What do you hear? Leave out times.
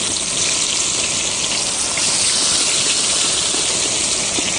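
Marinated chicken pieces deep-frying in hot coconut oil in a large uruli.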